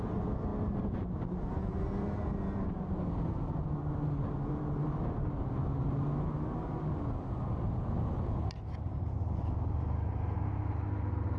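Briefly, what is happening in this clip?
Small off-road vehicle's engine running hard while it drives through shallow water and slush.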